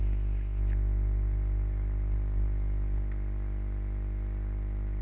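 Steady low electrical hum, a stack of unchanging tones strongest at the bottom, typical of mains hum picked up by the recording microphone.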